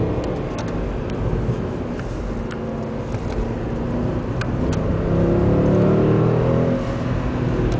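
Mercedes-Benz CLS 63 AMG V8 heard from inside the cabin while driving. The engine note climbs under acceleration about halfway through, drops briefly near three-quarters in, then pulls steadily, with a few faint clicks over it.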